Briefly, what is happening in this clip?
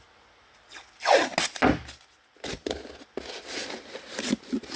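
Blue painter's tape pulled off the roll in strips and torn off, over and over, with the cardboard it is wrapped around rustling and knocking as it is handled.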